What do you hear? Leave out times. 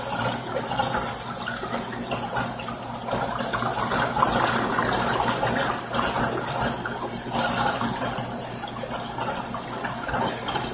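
Steady running water from a saltwater reef aquarium's circulation and filtration, with a faint low hum underneath.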